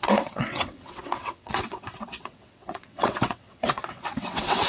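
Hard grey plastic diorama parts being handled and fitted together: scattered light clicks and taps, with a brief scrape or rustle near the end.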